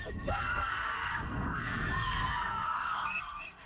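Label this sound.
children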